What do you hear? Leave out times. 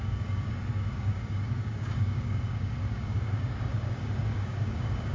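SEPTA ACS-64 electric locomotive standing at the platform, running with a steady low hum.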